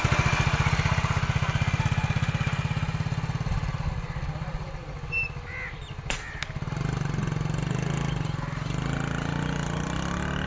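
Motorcycle engine running close by with a fast, even putter that fades about three and a half seconds in. A single sharp click follows, then an engine hum comes back for the last few seconds.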